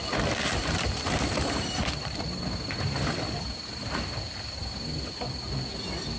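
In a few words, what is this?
bamboo knocking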